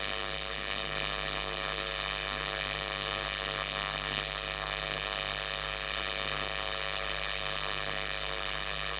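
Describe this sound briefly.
Steady electrical hum and buzz made of many even, unchanging tones, interference from an inverter power supply picked up on the recording.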